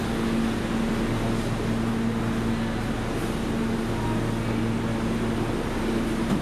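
Kawasaki R143 subway car standing still at the platform, its air-conditioning and onboard equipment giving a steady, even hum with a low drone in it.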